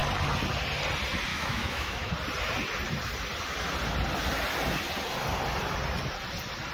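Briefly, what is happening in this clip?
Street ambience: wind buffeting the microphone over the hum of car traffic and engines.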